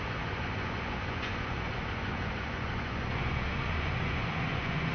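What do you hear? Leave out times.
Cummins diesel engine of a truck-mounted drilling rig running steadily.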